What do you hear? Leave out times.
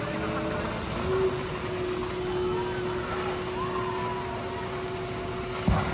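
A tractor-drawn slurry tanker's engine and pump run steadily under the loud rushing hiss of its manure jet and a police water cannon jet spraying at each other.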